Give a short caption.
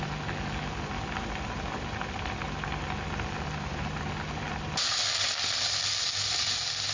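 Cauliflower and braised pork ribs cooking on the stove.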